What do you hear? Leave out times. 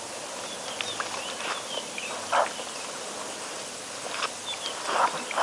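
An African bush elephant drinking at a waterhole.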